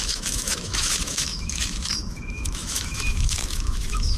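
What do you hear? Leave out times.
Rustling and crackling of puha (sow thistle) leaves and stems as the plant is pulled, handled and trimmed with a knife, in many short uneven bursts.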